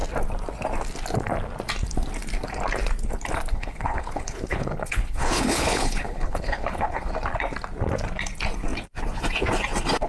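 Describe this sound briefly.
A person slurping spicy instant noodles.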